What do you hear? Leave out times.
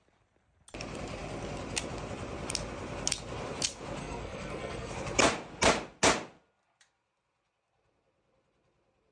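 Semi-automatic pistols firing in a string of short clips.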